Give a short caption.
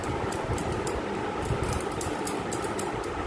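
Steady whir of an electric fan running.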